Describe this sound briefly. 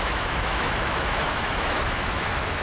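Ocean waves and surf washing steadily, with wind buffeting the microphone.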